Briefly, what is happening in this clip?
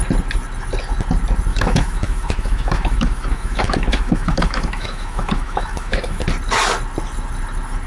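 Computer keyboard typing and mouse clicks: irregular short clicks over a steady low hum.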